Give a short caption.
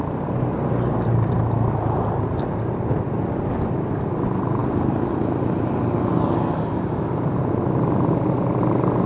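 Motorcycle engines running while riding in a group, with wind and road noise. The engine note rises and falls a little with speed.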